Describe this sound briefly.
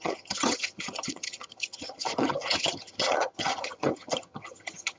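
Irregular crackling and tearing of plastic wrap and foil card packs as a Panini Prizm trading-card box is unwrapped and opened.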